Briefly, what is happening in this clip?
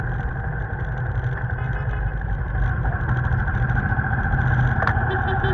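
Motorbike running steadily at road speed.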